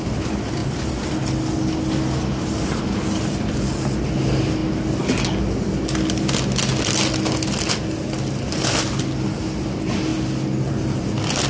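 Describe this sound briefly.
Shopping cart pushed along a supermarket aisle over a steady low store hum.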